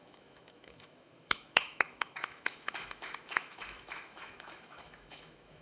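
Sparse applause from a small audience: a handful of sharp, separate claps that begin about one and a half seconds in and thin out over about four seconds.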